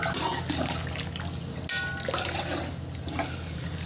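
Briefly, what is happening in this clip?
Metal spoon stirring a pot of thick onla curry made of bamboo shoot and rice flour, with soft liquid swishing and a few clinks and scrapes against the pot. The stirring is kept up so the rice flour does not settle and lump on the bottom.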